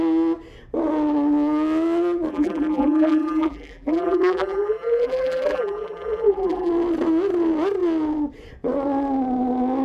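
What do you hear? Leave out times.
A man imitating a Formula 1 car's V12 engine with his mouth: a loud buzzing vocal tone that climbs in pitch and drops back again and again, like an engine revving up through the gears.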